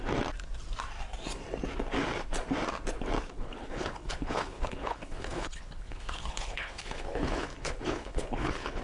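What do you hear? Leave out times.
Close-miked biting and chewing of frozen ice chunks dusted with matcha powder.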